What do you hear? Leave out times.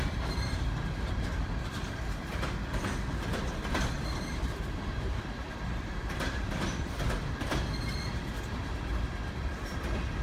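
Freight train of open-top coal cars rolling past on steel rails.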